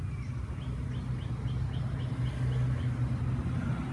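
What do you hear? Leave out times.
Outdoor background: a steady low hum.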